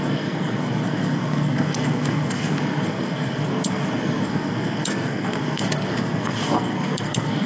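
Scattered clicks of a computer mouse and keyboard, about eight spread irregularly, over a steady low background hum.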